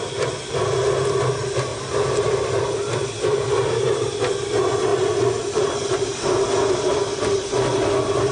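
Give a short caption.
Narrow-gauge steam locomotive venting steam with a steady loud hiss, with a few faint knocks from the engine.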